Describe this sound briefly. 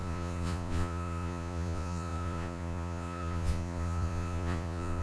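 Evenly spaced single-tone warning beeps repeat steadily as a cable car cabin moves into its docking station, over the steady low hum and rumble of the moving cabin. A few sharp clicks and knocks come through now and then.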